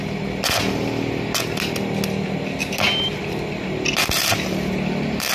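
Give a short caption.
Stick arc welding: the electrode striking and tack-welding a steel rod ring onto a square hollow tube in about seven short, sharp bursts.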